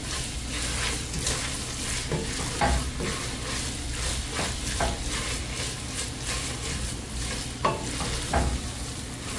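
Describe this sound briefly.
Shredded chicken and onions sizzling in melting butter in a metal pot as they are stirred and turned with a wooden spoon, with a few short knocks of the spoon against the pot.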